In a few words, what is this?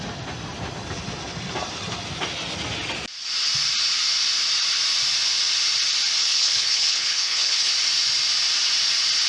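steam locomotive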